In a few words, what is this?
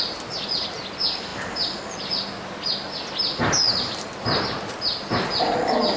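puppy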